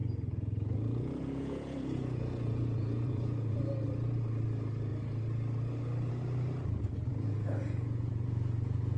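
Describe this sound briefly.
Small motorcycle engine running steadily under way, its pitch rising and falling a few times as it speeds up and slows.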